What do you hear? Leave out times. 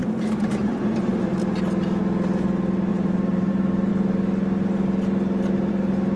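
Goggomobil's small two-stroke twin engine running steadily while driving at a constant speed, heard from inside the cabin together with road noise.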